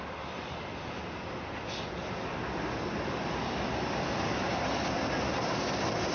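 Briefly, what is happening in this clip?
Container freight train's wagons rolling past on the rails: a steady rumble of wheels on track.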